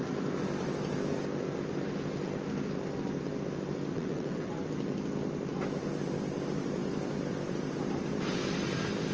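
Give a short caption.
A small engine running steadily at a constant speed, with no revving.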